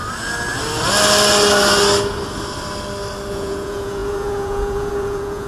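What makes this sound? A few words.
RC airplane motor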